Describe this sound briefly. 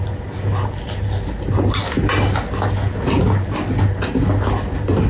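Close-up eating sounds: chewing and lip smacking as rice and crispy fried galunggong (round scad) are eaten by hand.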